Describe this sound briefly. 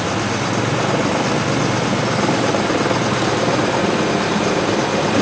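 Vehicle engine idling steadily.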